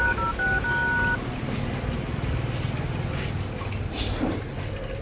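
Smartphone dial-pad tones: five quick two-note beeps in about a second and a half, the last one held a little longer, as a code is keyed in on the keypad. The tone pairs match *#06#, the code that brings up the phone's IMEI.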